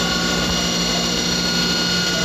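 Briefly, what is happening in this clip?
CNC machining center's spindle running with an end mill milling a workpiece: a steady machine whine with several high tones over cutting noise.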